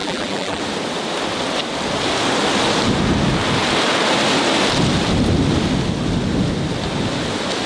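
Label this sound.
wind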